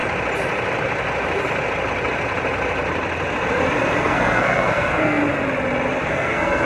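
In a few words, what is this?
truck engine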